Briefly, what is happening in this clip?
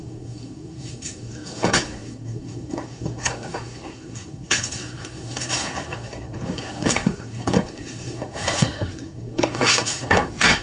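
Craft supplies being handled on a tabletop.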